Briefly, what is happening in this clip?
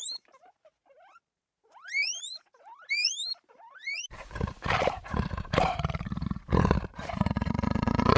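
Guinea pig wheeking.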